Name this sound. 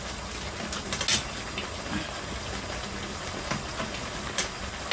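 scissors and tongs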